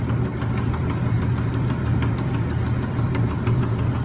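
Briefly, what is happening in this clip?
Home-built magnet-engine machine running steadily, its crank linkages, pulleys and belt turning with a continuous low hum and a fast, even mechanical rattle.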